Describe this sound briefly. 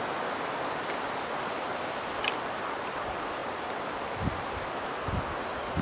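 A steady, high-pitched insect chorus of crickets or cicadas drones through the forest ambience.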